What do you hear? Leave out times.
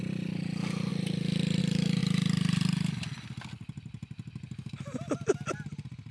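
Small quad ATV engine running steadily under throttle as it is ridden.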